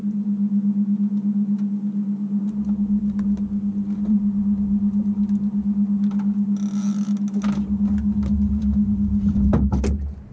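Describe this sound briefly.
50 hp outboard motor running steadily at low speed, a constant low hum with a regular pulse.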